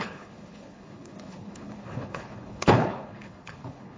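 Light clicks and ticks from handling a Bolex 16 mm cine camera, then one sharp knock about three seconds in as the metal camera meets the wooden table.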